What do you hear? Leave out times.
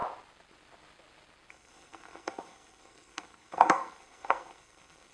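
Irregular light clicks and knocks from a cache key being worked on the tip of a chrome faucet spout, turning to unscrew a recessed aerator.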